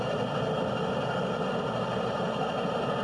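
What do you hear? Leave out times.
Steady rumbling noise of a moving vehicle with no distinct beat.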